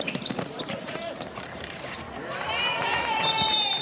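Outdoor basketball game on a paved court: ball bounces and running footsteps among shouting players and spectators, then a long, loud shout that rises and holds for the last second and a half before cutting off abruptly.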